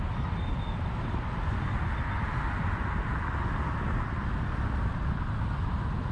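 A car driving steadily at about 60 km/h, with a continuous rumbling road noise from the tyres and the air rushing past.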